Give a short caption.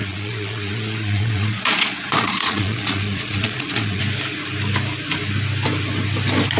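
A plastic DVD keep case and disc being handled.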